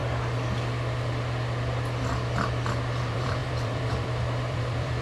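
Four-week-old French Bulldog puppy giving a few short, high squeaks about halfway through, over a steady low hum.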